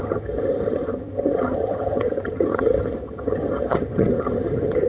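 A player moving through a building on foot, with footsteps and gear rustling, scattered light clicks, and one sharp crack about four seconds in.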